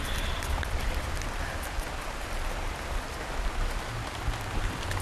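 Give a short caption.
A steady wash of noise like light rain, with a low rumble as of wind on the microphone.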